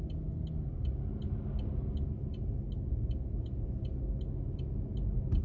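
Car cabin noise while driving at road speed: steady engine and tyre rumble, with a light, regular ticking about two or three times a second.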